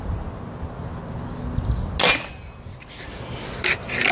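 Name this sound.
air rifle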